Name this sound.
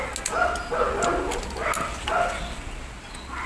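handling noise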